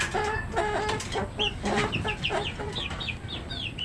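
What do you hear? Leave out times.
Chickens clucking and small birds chirping in a continual busy chatter, with scattered sharp clicks and knocks.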